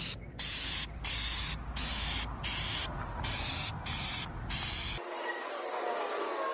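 Aerosol spray-paint can hissing in about eight short bursts as paint is sprayed onto a sheet-metal disc. About four and a half seconds in, the bursts give way to a quieter, steady hiss.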